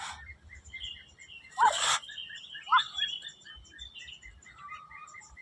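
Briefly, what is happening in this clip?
Newly hatched Muscovy ducklings peeping softly in the nest: scattered short, high chirps.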